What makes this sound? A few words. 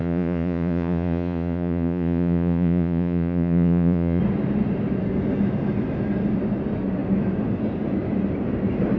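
freight train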